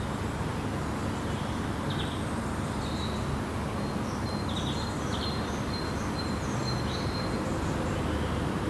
Contención Island Day 49 inner northeast - Walking to the sounds of Contención Island Day 49 Monday February 22nd
The Poplars Roseworth Avenue The Grove Roseworth Crescent Roseworth Close
An unlikely haven
from the sounds of traffic
An ivy-grown wall
two pruned birch trees beyond
Birds flick through the shrubbery
The delivery man places the parcel
rings the bell
and leaves